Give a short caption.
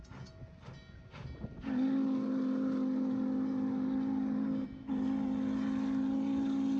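Norfolk & Western 611, a 4-8-4 steam locomotive, working a passenger train past at close range.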